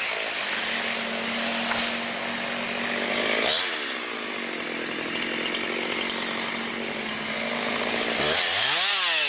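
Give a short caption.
Two-stroke chainsaw cutting into the base of a big poplar trunk, its engine pitch wavering up and down as the chain bites under load.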